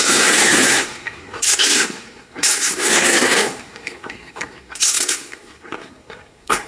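A person slurping oil-splashed wheat noodles (youpo mian), with a series of about five sucking pulls, each up to a second long.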